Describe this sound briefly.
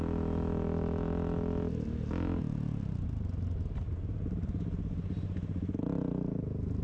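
Honda XR400's single-cylinder four-stroke engine running under load on a dirt trail, its revs rising and falling with the throttle.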